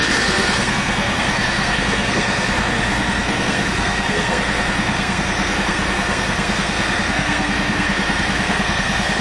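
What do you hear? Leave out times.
A steady mechanical hum with a fast, even low pulse, like an engine or motor running.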